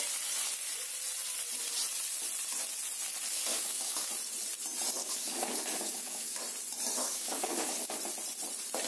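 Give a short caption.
Sliced onions and curry leaves sizzling in hot oil in an aluminium kadai, with the repeated scrape and clink of a perforated metal ladle stirring them.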